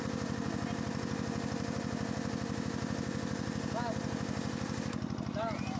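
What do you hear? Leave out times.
A small engine running steadily with an even, unchanging drone. Faint voices can be heard in the background.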